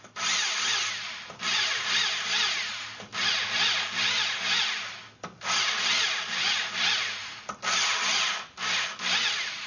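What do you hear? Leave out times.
Cordless drill spinning a poppet valve on its seat in a Porsche 944 cylinder head, with gritty lapping compound between them: a harsh grinding rasp over the drill's motor whine.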